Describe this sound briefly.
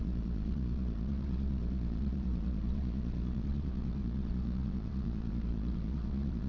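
Ford 8N tractor's four-cylinder flathead gasoline engine running steadily while the tractor drives along, on a newly fitted replacement carburetor that is running well without adjustment.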